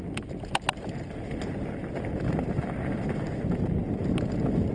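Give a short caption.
Mountain bike riding down a dirt singletrack: wind rushing over the camera microphone and tyres rolling, with sharp clicks and rattles from the bike over bumps.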